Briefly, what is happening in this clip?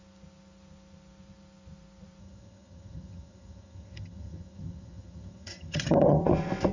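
Steady low electrical mains hum at the workbench.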